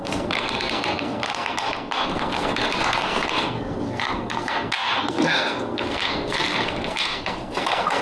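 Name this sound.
knocking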